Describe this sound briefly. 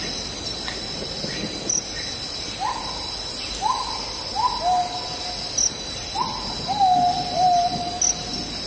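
Forest insects buzzing in a steady high drone.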